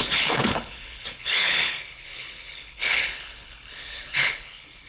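A man breathing hard after a fight: a few short, gasping exhales, with one sharp smack about four seconds in.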